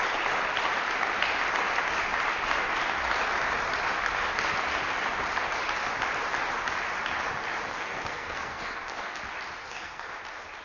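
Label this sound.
applause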